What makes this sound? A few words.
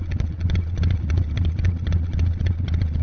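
motorcycle engine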